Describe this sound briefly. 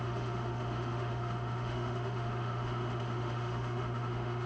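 Steady mechanical hum of an air-conditioning unit running, with a strong deep drone and several steady higher tones that hold constant throughout.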